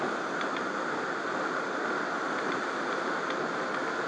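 An R179 subway car rolling along elevated track, heard from inside the car: a steady running noise of wheels on rail, with a few light, irregular ticks.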